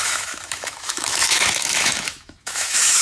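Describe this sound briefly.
Small bird seed pouring through a rolled-paper funnel into a bottle.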